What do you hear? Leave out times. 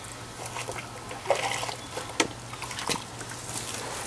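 Footsteps in boots on wet grass: scattered soft knocks and squishes over a steady low hum.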